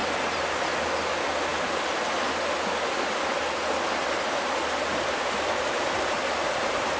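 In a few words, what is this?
river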